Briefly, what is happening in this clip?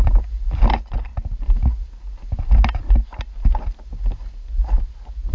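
Irregular knocks and scrapes, as of gear and body moving against rock, over a low rumbling handling noise.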